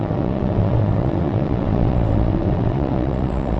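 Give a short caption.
Colas Rail Freight Class 60 diesel locomotive working slowly into the station at the head of a loaded timber train, its eight-cylinder Mirrlees diesel engine a steady loud drone, with a few brief high squeals from the wheels.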